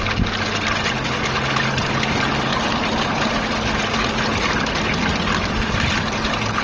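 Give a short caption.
Small garden-pond fountain splashing and trickling steadily.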